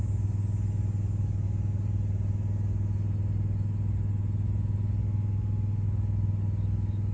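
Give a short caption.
Steady low machine hum that does not change.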